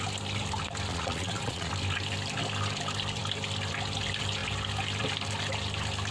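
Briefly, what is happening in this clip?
Water trickling and bubbling steadily in a fish tub, with a constant low hum underneath.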